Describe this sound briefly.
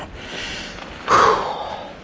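A man's heavy breathing.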